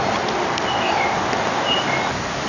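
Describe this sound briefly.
Hanging metal chimes ringing, several clear tones at different pitches sounding one after another and overlapping.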